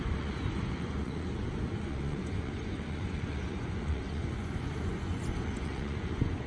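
Fast, churning river water rushing out below a dam outlet, a steady rushing noise, with wind buffeting the microphone in the lows.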